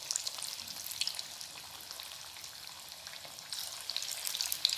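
Cauliflower pakoras sizzling in hot oil in a kadai, a steady crackle of small pops that gets busier about four seconds in. This is their second fry, after being par-fried and pressed flat, to make them crunchy.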